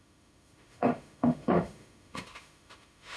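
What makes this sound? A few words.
sanding sponge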